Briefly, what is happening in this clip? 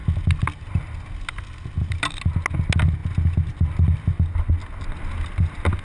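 Mountain bike descending a rough dirt trail at speed, heard from a helmet-mounted camera: the frame and parts rattle and knock over bumps, with surges of low rumble from tyres and rushing air. Sharp knocks stand out.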